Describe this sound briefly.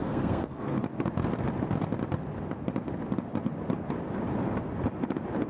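Fireworks display: aerial shells bursting in quick succession, a near-continuous stream of bangs and crackle.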